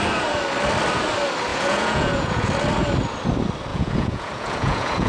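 Dump truck's diesel engine running while its bed is tipped up and the load of soil slides out, with a pitched whine that wavers up and down for the first half, giving way to irregular low rumbles.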